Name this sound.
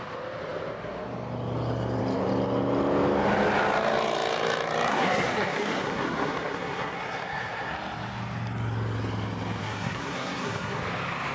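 car engine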